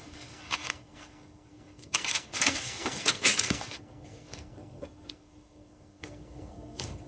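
Tissue paper rustling and crinkling as fluffy snow boots are lifted out of a gift box, loudest in a burst around the middle, with a few light knocks as the boots are handled and set down.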